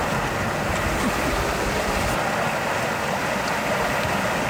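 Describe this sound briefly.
Steady rush of water and wind from a sailboat under sail, with wind buffeting the microphone in uneven low rumbles.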